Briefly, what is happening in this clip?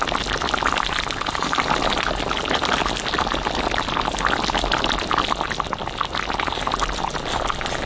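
Tomato sauce simmering and bubbling in a cast-iron pot around a whole stuffed cabbage.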